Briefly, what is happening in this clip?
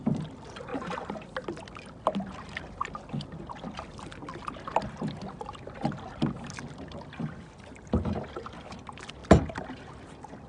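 Water lapping against a plastic kayak hull, with scattered knocks and clicks on the hull.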